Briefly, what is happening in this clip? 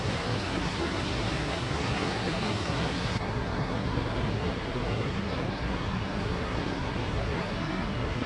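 River rapids rushing and churning over rocks: a steady, loud roar of water.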